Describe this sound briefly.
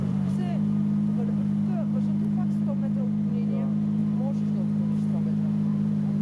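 Off-road SUV's engine revving hard under load while the vehicle is stuck nose-down in a muddy rut.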